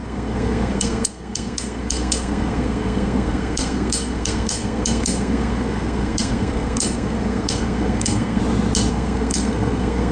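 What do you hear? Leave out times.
Improvised light switch clicking as a flashlight is keyed on and off to send SOS in Morse code. The clicks come in repeated groups, runs of quick clicks for the short pulses alternating with slower, wider-spaced clicks for the long ones.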